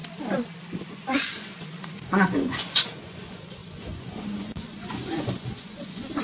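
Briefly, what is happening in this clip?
Voices at a table.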